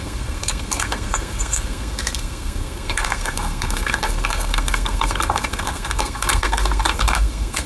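Screwdriver driving small screws into the plastic housing of a Citroën Xsara cabin blower fan, a faint run of light, quick clicks and ticks, sparse at first and denser from about two and a half seconds in.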